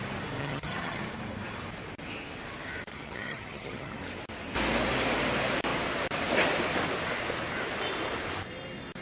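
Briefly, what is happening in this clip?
Ambience of a flooded street.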